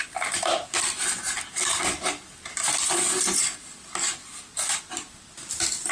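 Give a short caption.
Scissors cutting through a plastic fabric-softener bottle.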